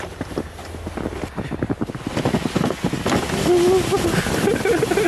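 Footsteps crunching through deep snow as a plastic toy sled is pulled over it, with wind rumbling on the microphone. The crunching grows louder about two seconds in, and a brief voice is heard in the second half.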